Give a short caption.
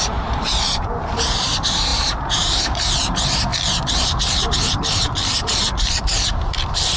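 Aerosol spray-paint can hissing as paint is sprayed onto a wall.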